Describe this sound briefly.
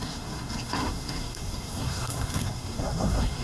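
Used engine oil draining in a thin stream from a car's sump into a drain container: faint dripping and trickling.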